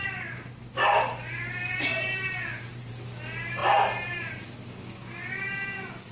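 A white cat meowing four times, long drawn-out meows that rise and fall in pitch. Between them come two short, loud breathy bursts, the loudest sounds.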